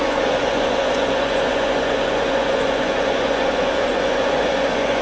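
Steady whirring hum of running appliance fans, with a steady mid-pitched tone through it: a portable induction burner under a cast iron pan, the power station powering it, and a small clip-on USB fan.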